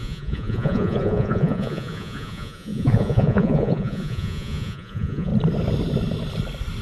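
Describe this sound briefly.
Scuba diver breathing through a regulator underwater.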